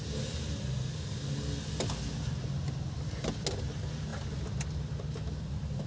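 Suzuki Multicab's engine running steadily, heard from inside the cab while it is driven on a road test of its freshly overhauled transmission, with a few short sharp clicks along the way.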